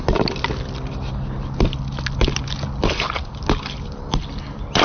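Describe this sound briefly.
Wooden-handled hammer striking a sheet of ice frozen over water in a plastic bowl, breaking it up: about nine sharp knocks, coming faster after the first few.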